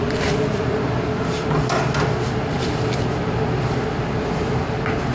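Printed circuit boards being handled: two sharp clacks about one and a half seconds in as one board knocks against the others, and a lighter click about four and a half seconds in.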